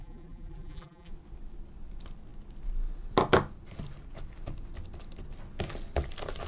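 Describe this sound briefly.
Hands kneading and squeezing a crumbly food mixture in a plastic mixing bowl: a dense run of small crunching, crackling sounds.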